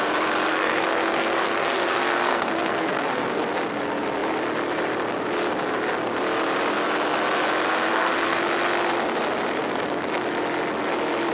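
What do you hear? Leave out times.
Onboard sound of a winged sprint car's engine under hard throttle in a race.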